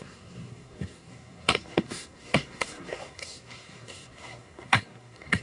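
Close-miked ASMR eating and handling sounds: irregular sharp, crisp clicks and crunches, a cluster of loud ones around the middle and two more near the end.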